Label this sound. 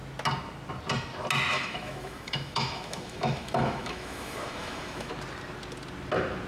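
ratchet wrench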